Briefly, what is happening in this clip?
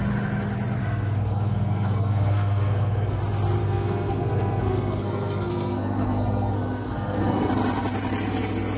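Diesel engines of an asphalt paver and a small double-drum roller running steadily as the crew lays and compacts fresh asphalt.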